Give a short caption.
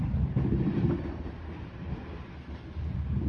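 Diesel locomotives rolling slowly past at close range. Their engines run with a low rumble, and the wheels clack over the rail joints in repeated heavy surges.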